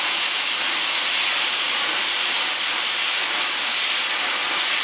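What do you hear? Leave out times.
Plasma cutter arc hissing steadily as the torch cuts through metal plate.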